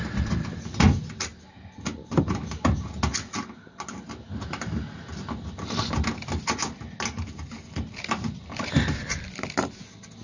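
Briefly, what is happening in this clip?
Irregular small metal clicks, knocks and rubbing as screws are taken out of the lower front panel of a front-loading washing machine.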